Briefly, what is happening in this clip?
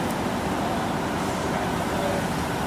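Steady low rumble of a motor vehicle or street traffic, with faint voices in the background.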